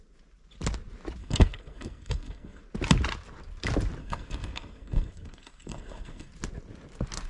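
Footsteps crunching through forest undergrowth, with twigs snapping underfoot in an irregular series of sharp cracks and thuds.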